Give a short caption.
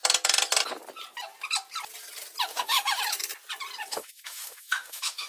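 Mallet taps on a granite countertop slab as it is bedded down, mixed with repeated squeaks.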